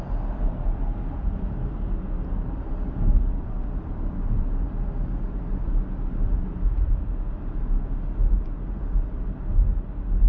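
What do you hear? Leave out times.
Steady low rumble of road and tyre noise from a car driving at highway speed.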